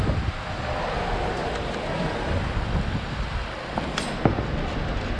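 Low rumble of wind buffeting the microphone, mixed with traffic noise, as the bicycle rolls up beside a stopped car; a single sharp click sounds about four seconds in.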